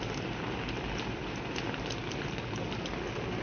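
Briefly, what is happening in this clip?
Steady rain, an even hiss dotted with many small ticks of drops hitting surfaces.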